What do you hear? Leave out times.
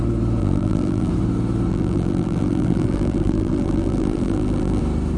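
Suzuki V-Strom 650's V-twin engine running on the move. Its pitch steps up and down as the throttle and gears change.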